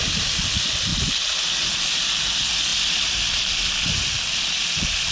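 Walleye frying in hot oil, with a steady sizzle.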